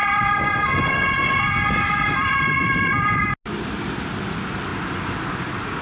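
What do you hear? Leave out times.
German two-tone emergency-vehicle sirens (Martinshorn) alternating between a high and a low note. After a sudden cut there is a stretch of engine and road noise with a slowly rising engine tone and no siren.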